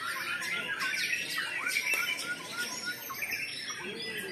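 Many caged white-rumped shamas (murai batu) singing at once: a dense, continuous overlap of quick, varied whistled phrases and chattering notes.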